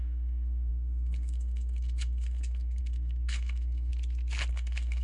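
Crinkling of a trading-card pack wrapper being handled: a run of crackles, with two sharper ones about three and a half and four and a half seconds in, over a steady low electrical hum.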